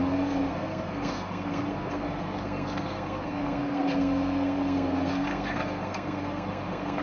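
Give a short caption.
Backhoe loader's diesel engine running under load as the backhoe arm digs and dumps soil. A droning note comes and goes, with scattered knocks.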